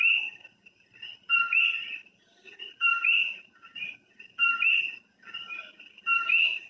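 Short, high, bird-like chirping calls repeated about every second and a half, each a quick rising chirp over a steady whistled note, with fainter chirps in between.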